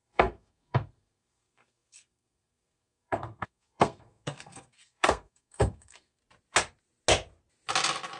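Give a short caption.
Hard skateboard parts (metal trucks, mounting bolts, plastic rails and riser pads) are set down one after another on a workbench, giving a string of sharp clacks and clinks.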